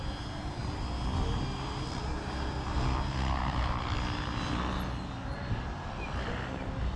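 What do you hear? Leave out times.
Radio-controlled model helicopter flying, its rotor and motor whine rising and falling in pitch as it manoeuvres.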